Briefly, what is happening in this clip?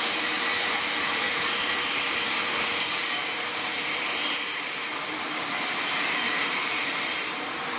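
Steady hiss of a TIG welding arc on a pipe joint, with a steady hum underneath.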